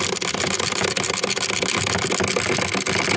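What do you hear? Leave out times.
Hand ratchet turning a 14 mm socket on a seatbelt mounting bolt, giving two long runs of rapid, even clicking.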